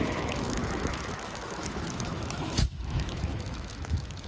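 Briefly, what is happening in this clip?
A car burning fully engulfed in flames, with dense crackling and popping over a low rumble.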